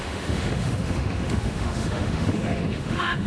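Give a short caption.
Strong wind buffeting the microphone aboard a sailing yacht, a steady low rumble, over the rush of the sea.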